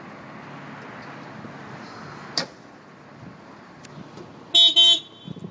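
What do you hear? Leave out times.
Case SV185 skid steer's diesel engine idling steadily.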